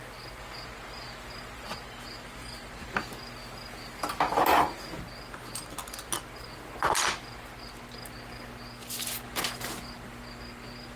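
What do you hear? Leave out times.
Glass being handled on a workbench while a stained-glass panel is worked on.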